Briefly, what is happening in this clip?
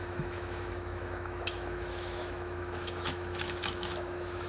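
Close-miked eating.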